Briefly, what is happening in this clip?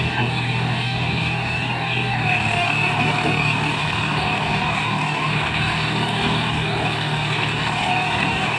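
Deutz-Fahr Agrolux 50 tractor's diesel engine running steadily under load while pulling a rotavator through wet paddy mud, its pitch shifting a few times.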